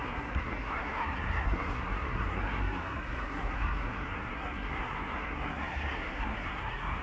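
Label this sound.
road traffic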